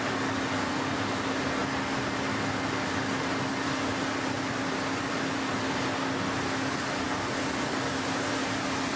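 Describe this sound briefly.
Heller CNC four-roll hydraulic plate bending roll running as it rolls a steel plate: a steady hum under an even mechanical noise.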